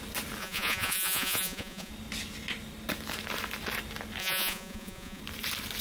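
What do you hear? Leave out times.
Paper drip-coffee bag being torn open and handled.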